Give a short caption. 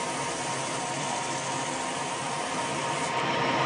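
Metal lathe running with emery cloth held against the spinning steel shaft, a steady machine tone under the hiss of the abrasive linishing it down to size.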